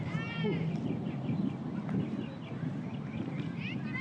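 Distant children shouting and calling out on a playing field: a few short, high-pitched calls, one near the start, over a steady low outdoor rumble.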